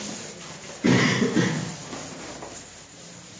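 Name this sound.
cough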